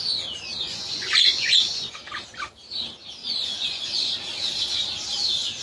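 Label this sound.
budgie chick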